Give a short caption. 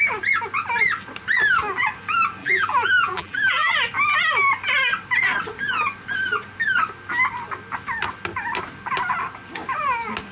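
Three-week-old poodle puppies whimpering and squeaking: many short, high calls, often overlapping, coming in spells with a few quieter gaps.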